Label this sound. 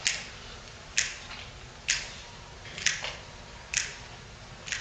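finger snapping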